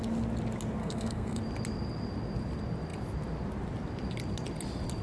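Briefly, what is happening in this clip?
Cats crunching dry kibble: scattered crisp crunches and clicks over a steady low background rumble.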